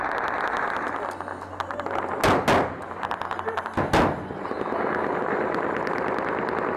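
Dense crackling with voices, broken by three loud bangs: two close together about two and a half seconds in, one more at about four seconds.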